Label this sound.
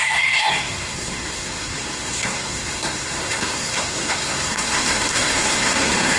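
rooster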